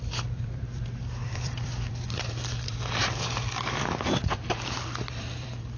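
A flat stir stick worked through thick, lumpy paint in a can that had frozen, making wet squelching and scraping sounds with scattered clicks, busiest in the middle.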